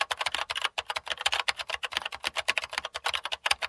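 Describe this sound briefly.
Computer keyboard being typed on quickly: a rapid, uneven run of keystroke clicks with a few brief pauses.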